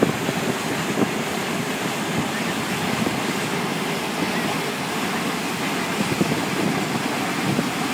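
Wind buffeting the microphone in gusts over a steady rush of wind and water, heard on the open top deck of a moving river cruise ship.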